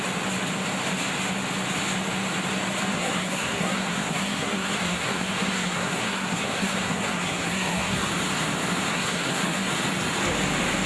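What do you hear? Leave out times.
Soap-noodle plant machinery, the duplex plodder line extruding soap noodles, running steadily with a constant hum over an even mechanical hiss.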